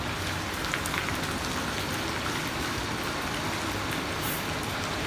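A coach bus engine running as the bus drives slowly past, over the steady hiss of rain falling on wet pavement.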